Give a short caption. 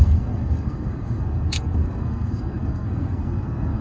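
Steady low road and tyre rumble inside a Hyundai SUV's cabin at highway speed.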